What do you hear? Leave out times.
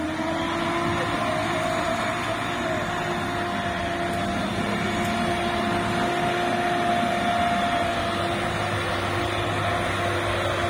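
Diesel engine of a wheeled forestry skidder working through mud, with a steady whine over the engine noise.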